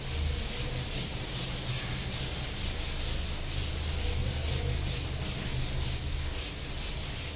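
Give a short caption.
Chalkboard eraser rubbing back and forth across a chalkboard, wiping off chalk writing in a quick run of repeated scrubbing strokes.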